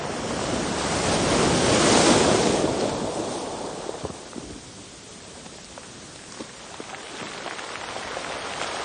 ile de Ré, edge of beach, bag and surf, stones roll under water.
The sea is relatively powerful, I am in the water, the boom above the waves.